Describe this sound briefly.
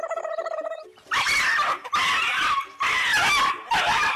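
Dogs barking and yelping in fright at a toy lion pushed at them: a run of loud, harsh outbursts.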